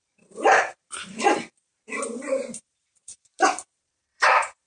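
A Chihuahua barking about five times in short, spaced yaps, one near the middle drawn out longer; it is barking warily at a stuffed toy horse that it is scared of.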